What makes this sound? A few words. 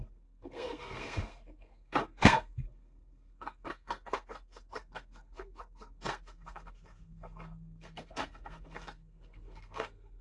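ink blending tool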